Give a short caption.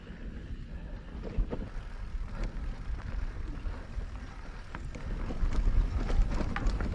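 Mountain bike riding down a dirt trail: tyres rolling over dirt and stones, the bike rattling with many quick clicks over the bumps, and wind rumbling on the microphone.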